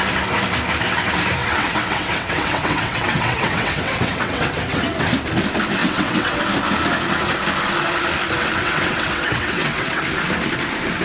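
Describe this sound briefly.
Battery-powered Plarail Advance toy train, coupled E5 and E6 Shinkansen models, running on plastic track: a steady mechanical running noise from the motor, gears and wheels.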